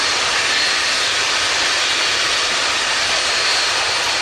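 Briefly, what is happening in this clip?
Antonov An-225 Mriya's six D-18T turbofan engines running as the aircraft rolls past on the ground: a steady, loud jet rush with a thin high whine over it, unchanging throughout.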